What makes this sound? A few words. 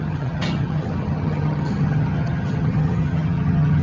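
elevator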